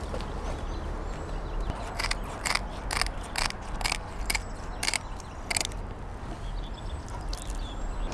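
Scissors snipping through a catfish's fins: about nine sharp snips, roughly two a second, over some four seconds from about two seconds in.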